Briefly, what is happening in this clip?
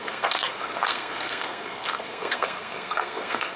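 Close-up eating sounds: chewing with many sharp wet mouth clicks, and fingers mixing and squishing rice and curry on a metal plate, with a few longer squelching rustles.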